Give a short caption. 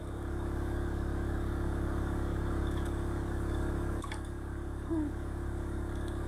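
Creek water splashing as a gold pan is worked in the shallows.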